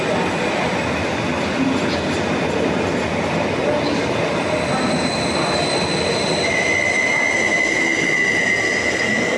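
Greater Anglia Class 720 electric multiple unit running past the platform: a steady, loud rumble of wheels on rail. A high steady squeal comes in about halfway through and drops to a lower pitch for the last few seconds, as a Greater Anglia Class 755 comes into shot near the end.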